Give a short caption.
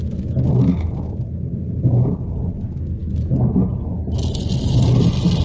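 A car driving in heavy rain, heard from inside the cabin: a steady low engine and road rumble.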